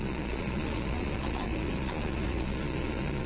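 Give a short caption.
JCB 3DX backhoe loader's diesel engine running steadily while the rear digging arm works.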